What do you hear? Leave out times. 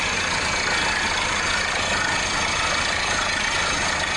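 Borewell drilling rig running steadily while drilling, as the cuttings are flushed out of the hole: a constant, loud mechanical noise with a strong hiss that does not change.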